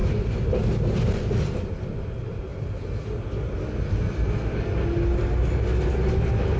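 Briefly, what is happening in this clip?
Tram rolling along street track, heard from on board.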